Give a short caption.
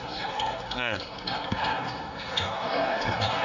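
Basketball arena during play: ball bounces over a low crowd murmur.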